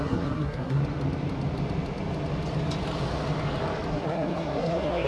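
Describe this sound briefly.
Car engine and road noise, a steady hum, as the car rolls slowly through city traffic and comes to a stop.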